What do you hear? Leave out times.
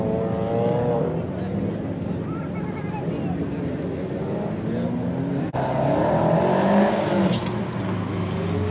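A car engine revving hard and backing off again and again as a car is driven through a cone-marked autocross course.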